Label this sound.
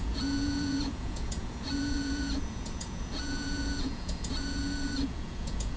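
pen plotter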